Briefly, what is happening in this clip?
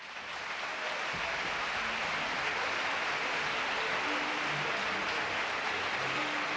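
Opera house audience applauding.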